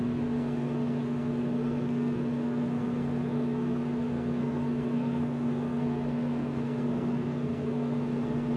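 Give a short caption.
Over-the-range microwave oven running with a steady, unchanging hum.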